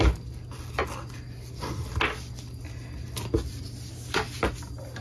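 Kitchen knife cutting salmon steaks into pieces, the blade knocking down onto a bamboo cutting board about six times at irregular intervals; the sharpest knocks come right at the start and about two seconds in.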